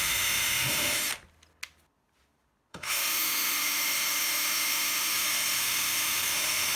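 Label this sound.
power drill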